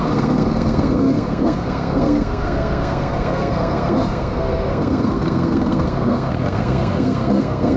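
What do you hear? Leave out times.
Off-road motorcycle engine running under way, rising and falling in pitch as the throttle is worked.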